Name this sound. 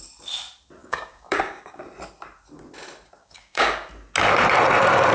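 coffee grinder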